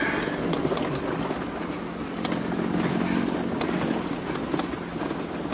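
Vehicle cabin noise while driving slowly over a rough dirt track: the engine running steadily, with scattered knocks and rattles as the vehicle bounces over the ruts.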